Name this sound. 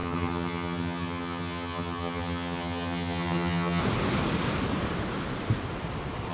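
ocean waves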